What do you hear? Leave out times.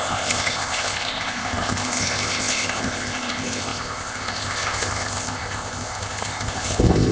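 Crawler dozer's diesel engine running steadily in the distance while towing a train of loaded sleighs: a low, even hum under a wash of noise.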